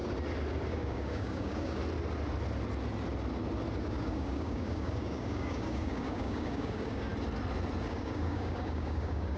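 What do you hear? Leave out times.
Several dirt late model race cars' GM 602 crate V8 engines running together as the field laps the track, a steady loud rumble with no single rev standing out.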